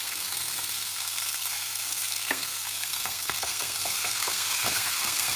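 Onions, green chillies and ginger-garlic paste sizzling in hot oil in a large metal wok. From about two and a half seconds in, a metal ladle stirring clicks and scrapes against the pan.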